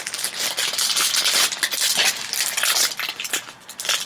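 Packaging being crinkled and torn open by hand: an irregular run of rustles and crackles.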